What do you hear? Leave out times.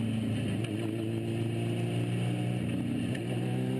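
Legends race car's Yamaha motorcycle engine heard from inside the cockpit, repeatedly revving up and easing off while rolling at low speed.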